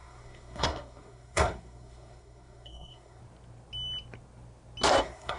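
Heat press: two sharp clacks, then the control's timer gives three short high beeps about a second apart, signalling the end of the dwell time. The last beep comes with a loud clunk from the press's upper platen.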